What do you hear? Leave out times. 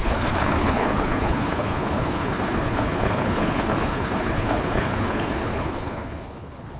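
Road traffic.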